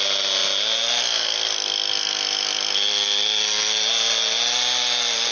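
Small petrol power-tool engine running hard under load. Its pitch sags about a second in and picks back up a couple of seconds later.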